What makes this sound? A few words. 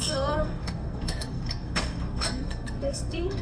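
teacups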